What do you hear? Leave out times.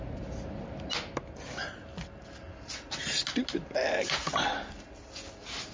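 Scattered plastic clicks, taps and knocks from hands seating a car's plastic air filter housing lid and snapping its clips into place.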